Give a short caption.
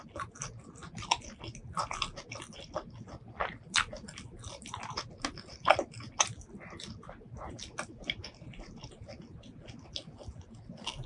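Close-miked eating sounds: a person chewing food in the mouth.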